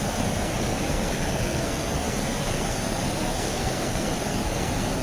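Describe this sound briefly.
The Merced River's whitewater rapids rushing, a steady, even noise with no breaks.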